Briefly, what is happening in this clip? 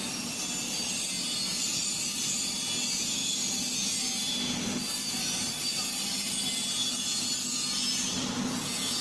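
Compact blown film plant running: a loud, steady machine noise with a constant low hum and a high hiss.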